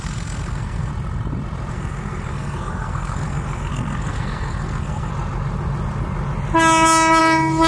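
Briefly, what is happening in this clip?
Diesel freight locomotive's engine working hard as it pulls a train away, growing louder as it comes closer.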